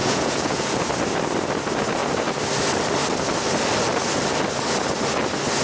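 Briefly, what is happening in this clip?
Jet boat running at speed over calm water: a steady rush of engine and water, overlaid by wind buffeting the microphone.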